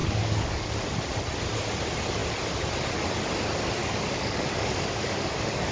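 Steady wind under a passing storm front, an even hiss with no distinct events.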